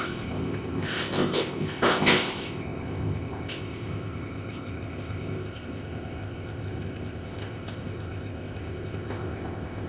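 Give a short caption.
Reef aquarium running: a steady hum of pumps with trickling, dripping water, and a thin steady high tone.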